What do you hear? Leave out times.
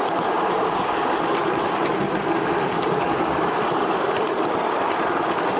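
Backyard miniature railway train rolling along its track: a steady rolling noise of wheels on rails with occasional light clicks.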